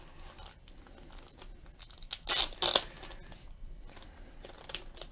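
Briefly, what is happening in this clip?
Plastic wrapper on a pack of trading cards crinkling as gloved hands work it open. There are many faint crackles throughout.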